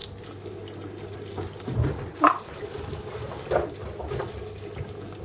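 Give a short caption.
Hot water running steadily from a kitchen tap into the sink.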